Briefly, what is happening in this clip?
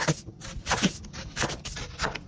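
Kitchen knife slicing a red onion into thin strips on a wooden cutting board.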